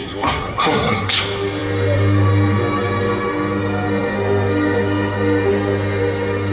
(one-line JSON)
{"title": "Priyadarshini Planetarium Rd, PMG, Thiruvananthapuram, Kerala, India - planetarium Trivandrum", "date": "2001-12-13 15:15:00", "description": "a visit to the Tiravanantapuram planetarium", "latitude": "8.51", "longitude": "76.95", "altitude": "36", "timezone": "Asia/Kolkata"}